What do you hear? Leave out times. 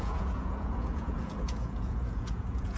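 Scattered light plastic clicks and rustles as steering-wheel control switch panels are handled and fitted onto a steering wheel, over a steady low rumble.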